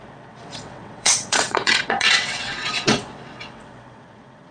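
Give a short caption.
A quick run of sharp plastic clicks and snaps.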